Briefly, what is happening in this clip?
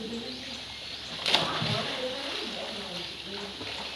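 Light splashing from a child swimming in a pool, under faint voices and birds chirping.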